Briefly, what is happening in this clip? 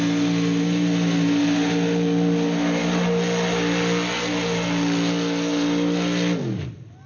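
Mud bog truck's engine held at high, steady revs as it drives through the mud pit.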